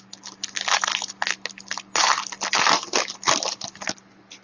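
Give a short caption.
A trading-card pack wrapper being torn open and crinkled by hand.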